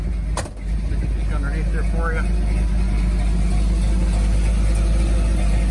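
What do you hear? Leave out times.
Ford 400 cubic-inch V8 with a mild cam idling steadily through a dual Flowmaster exhaust.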